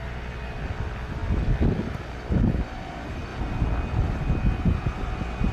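Cessna Citation Sovereign business jet on final approach, its twin Pratt & Whitney Canada PW306C turbofans giving a steady jet rumble with a faint whine, with gusty low buffeting over it.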